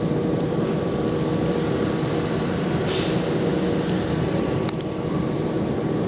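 Steady hum of a running engine, unchanging in pitch and level.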